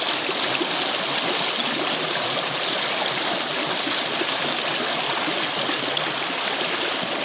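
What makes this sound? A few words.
stream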